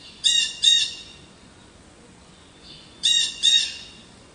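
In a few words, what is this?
blue jay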